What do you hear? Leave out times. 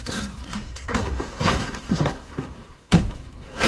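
A metal hoe and rod poking and scraping through dry palm fronds, sticks and soil.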